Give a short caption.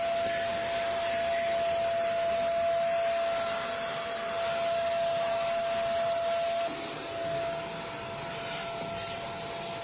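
Vacuum cleaner sucking through a corrugated hose while cleaning car floor mats.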